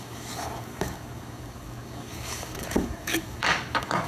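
Four short knocks and taps of a cardboard mailer box being handled on a table, the loudest about three and a half seconds in.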